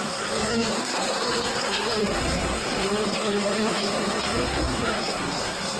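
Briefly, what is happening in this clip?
Summer field insects: bees buzzing over a constant insect hum.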